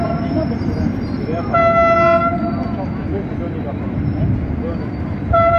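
A horn sounding in three single-pitched blasts: one ending about half a second in, a short one about two seconds in, and another starting near the end, over low street and vehicle noise.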